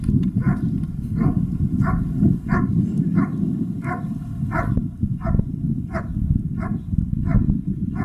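German shepherd holding the helper at the blind and barking steadily at him, the hold-and-bark of a protection trial. The barks come about three every two seconds, over a steady low rumble.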